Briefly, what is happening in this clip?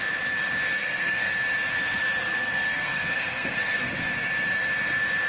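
F-4F Phantom II's J79 turbojet running steadily on the ground: a constant high whine over a steady rushing noise.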